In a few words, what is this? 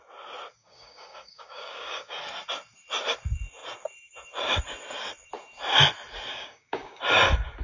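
breathing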